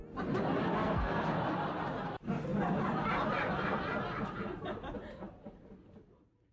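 People laughing, loud and continuous with a brief break just before the middle, then trailing off into silence.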